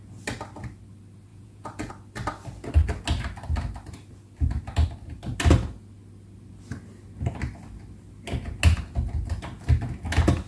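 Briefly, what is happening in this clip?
Typing on a computer keyboard with round, typewriter-style keycaps: irregular runs of key clicks broken by short pauses, over a steady low hum.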